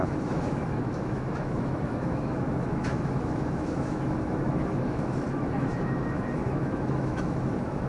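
Steady low hum and hiss of store ambience in front of an open refrigerated dairy case, with a couple of faint clicks.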